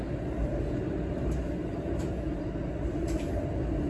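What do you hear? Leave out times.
Interior running noise of a TTC Flexity Outlook streetcar travelling along its track: a steady low rumble with faint clicks.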